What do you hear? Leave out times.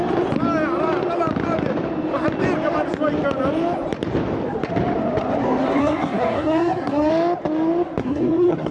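Turbocharged Toyota 1JZ straight-six in a BMW E36 drift car, revved hard again and again in quick rising sweeps as the car slides, over a constant crackle of sharp pops and tyres squealing.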